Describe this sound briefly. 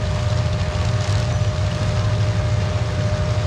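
Demolition derby car engines running steadily, without revving or crashes, with a steady thin tone over the low rumble.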